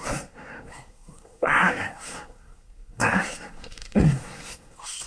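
A person straining through leg raises, breathing out in several short, forceful, sneeze-like bursts about a second apart, the strongest about halfway through.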